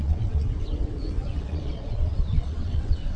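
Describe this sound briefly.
Gusty wind buffeting the microphone, an uneven low rumble, with faint bird chirps behind it.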